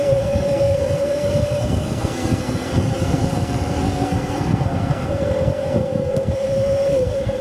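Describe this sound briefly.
Electric dirt bike's motor whine while riding, its pitch rising and falling with speed, over a rough low rumble from the ride.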